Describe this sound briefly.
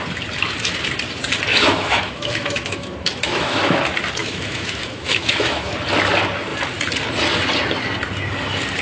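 Hands squeezing and crushing soaked clumps of dirt in a plastic basin of muddy water: irregular squelching, sloshing and splashing.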